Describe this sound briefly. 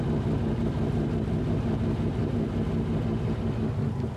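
Sailing yacht's auxiliary inboard diesel engine running steadily under way, with a fast low throb. It is running slightly rough.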